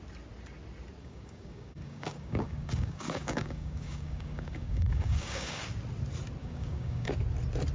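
A long-handled shovel digging a post hole in forest soil: several sharp chops as the blade is driven into the ground, starting about one and a half seconds in, with a longer scraping rush of soil about midway.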